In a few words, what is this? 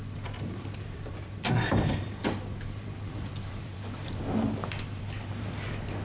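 hum and knocks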